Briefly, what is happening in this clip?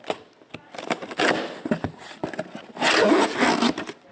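Cardboard shipping case being opened by hand and shrink-wrapped card boxes slid out of it.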